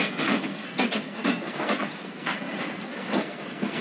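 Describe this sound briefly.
Hailstones striking hard surfaces.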